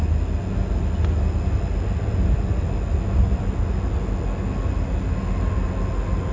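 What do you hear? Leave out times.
Steady low rumble of a moving vehicle, running evenly with no sudden events.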